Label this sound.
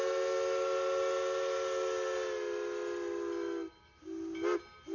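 steam whistle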